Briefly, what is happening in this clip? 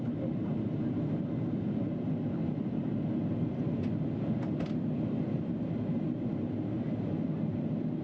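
Steady cabin roar inside a Boeing 777-300ER in descent: an even, deep rush of airflow and engine noise heard from a window seat.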